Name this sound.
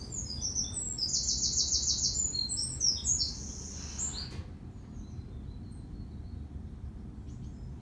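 songbird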